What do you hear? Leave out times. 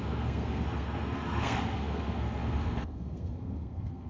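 Road noise from a truck driving along.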